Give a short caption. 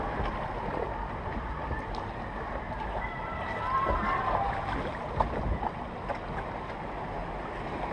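Steady rush of water in a MACK Rides log flume's trough as the log boat floats along it.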